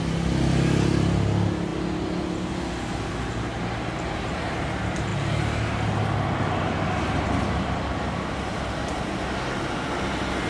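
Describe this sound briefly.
Twin-engined jet airliner flying low.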